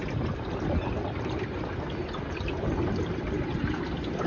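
Water gurgling and trickling along the hull of an Ilur sailing dinghy under sail, with a louder splash near the end.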